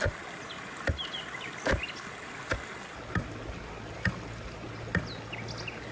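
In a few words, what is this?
chopping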